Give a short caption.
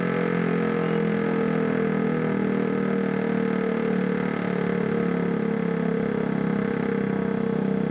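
Siemens FmSi 39 low-tone electric motor siren sounding a steady, deep wail.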